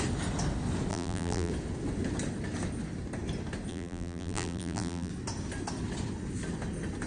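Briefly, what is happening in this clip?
Freight train of covered hopper cars rolling past at close range: a steady rumble of steel wheels on the rails with many sharp clicks and clacks as the wheels cross rail joints.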